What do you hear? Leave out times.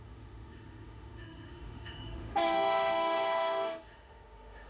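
Norfolk Southern diesel freight locomotive sounding its multi-note air horn as it approaches.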